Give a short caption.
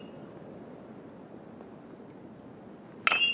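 Baseball bat hitting pitched balls in batting practice.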